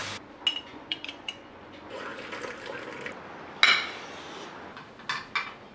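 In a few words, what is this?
frying pan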